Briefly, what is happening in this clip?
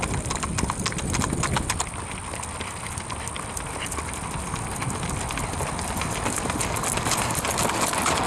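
Hooves of gaited horses clip-clopping on an asphalt road in a fast, even singlefoot rack, several horses passing in turn, louder as each comes close.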